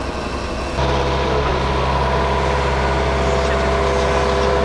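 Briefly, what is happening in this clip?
An engine running steadily at a constant speed, its tone changing abruptly a few times.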